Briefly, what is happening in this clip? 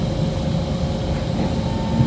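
Kawasaki C151 MRT train: a rapid run of door-closing warning beeps.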